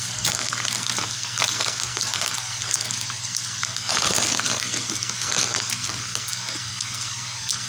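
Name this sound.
chewing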